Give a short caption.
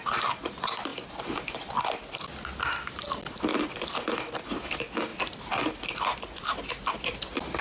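Close-miked eating of wet chalk paste: continuous biting, chewing and crunching, with many quick clicks packed close together.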